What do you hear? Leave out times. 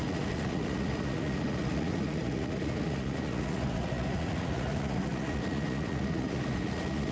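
Steady drone of a low-flying survey aircraft's engine and airframe, heard from inside the cabin, with a thin steady high whine over it.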